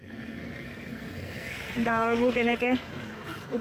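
Wind buffeting the microphone: a steady rushing noise that begins right after a cut, with a voice calling out briefly about two seconds in.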